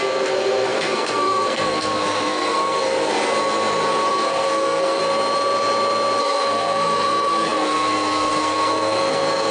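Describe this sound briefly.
Kirby Heritage 2 upright vacuum cleaner, fitted with a dirt meter, switched on and making one slow pass over carpet.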